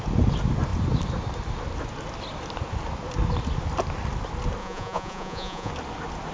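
Footsteps of a person and a leashed dog walking on a concrete pavement: soft thuds in an uneven walking rhythm, with light, irregular clicks.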